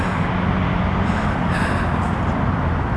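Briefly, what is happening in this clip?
A steady low rumble under a light hiss.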